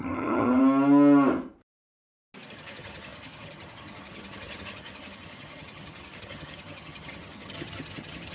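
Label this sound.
toy cow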